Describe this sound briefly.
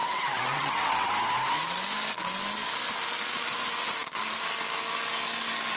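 Nissan Silvia S14 drift car's engine running and drawing closer.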